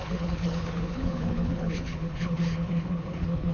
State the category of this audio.
Sound effects > Vehicles